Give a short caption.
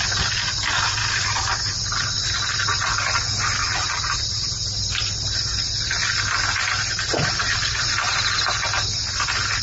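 A steady high-pitched insect chorus, with scattered clicks and rattles from a fishing rod and spinning reel being handled.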